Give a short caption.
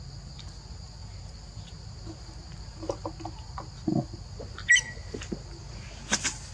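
Forest ambience.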